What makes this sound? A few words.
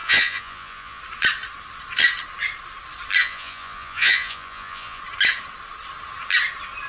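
swamphen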